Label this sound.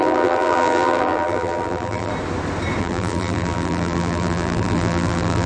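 freight train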